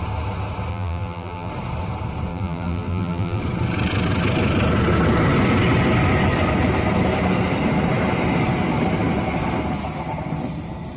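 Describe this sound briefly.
Long-hood diesel-electric locomotive running out of a tunnel and passing close by with its train. The engine sound grows louder.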